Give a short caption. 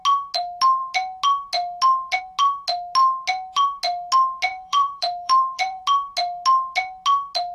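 A looped two-note chime.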